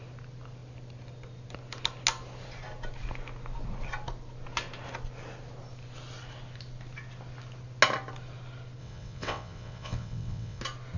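Scattered clicks, clinks and knocks of hand tools on small metal engine parts during reassembly, over a steady low hum.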